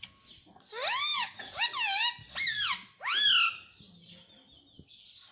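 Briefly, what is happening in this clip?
Indian ringneck parakeet chattering softly with small clicks.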